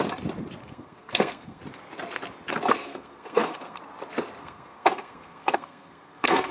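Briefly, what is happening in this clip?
Wooden Wing Chun dummy (mook jong) struck by forearms and palms.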